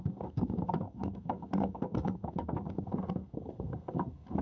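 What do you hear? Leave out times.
Handling noise from a camera held up on a long telescoping pole.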